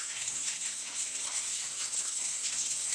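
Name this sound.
rain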